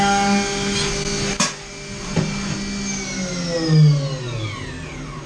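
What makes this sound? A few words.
CNC mill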